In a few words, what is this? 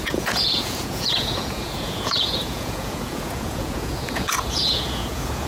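screwdriver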